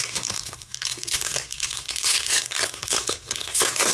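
A Magic: The Gathering collector booster pack's foil wrapper being torn open and crumpled: a dense run of crinkling crackles, loudest in two spells around the middle and near the end.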